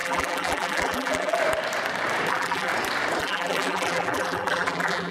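Audience applauding at a steady level.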